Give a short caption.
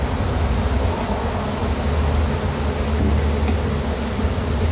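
Many honeybees buzzing steadily around an opened hive, a stirred-up colony. A few sharp knocks break through.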